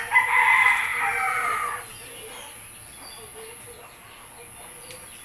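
A rooster crowing once, a single call of about two seconds that drops slightly in pitch at the end.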